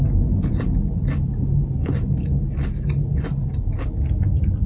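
Close-mic chewing of a crisp radish: a run of short crunchy clicks, several a second. Underneath lies a steady low rumble, the drone of airplanes overhead.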